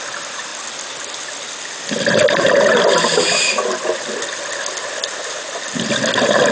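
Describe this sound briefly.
Scuba diver breathing through a regulator underwater.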